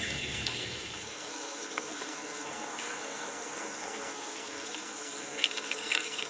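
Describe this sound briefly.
A bathroom sink tap running, a steady hiss of water.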